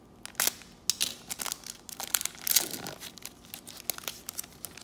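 Wrapper of a sealed trading-card pack crinkling and tearing as gloved hands rip it open, a quick irregular run of crackles that tails off near the end.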